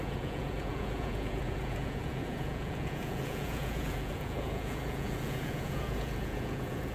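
Small tour boat's engine running steadily under way, a low even hum with a hiss of water and wind over it.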